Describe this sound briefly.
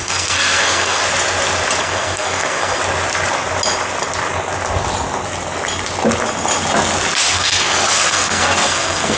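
Beaten eggs frying and sizzling in oil in a non-stick frying pan, while a wooden spatula repeatedly scrapes and stirs them through the fried chicken and onion as they set and scramble.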